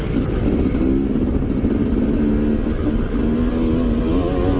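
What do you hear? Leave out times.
A 1995 Honda CRE 250 two-stroke enduro motorcycle being ridden, its engine revving up and down as the rider works the throttle, the pitch rising and falling throughout.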